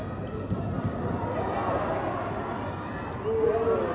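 Volleyball arena crowd during a rally: a steady din of spectators' voices, with a knock of the ball being played about a second in. A louder held shout rises from the crowd near the end as the ball is attacked at the net.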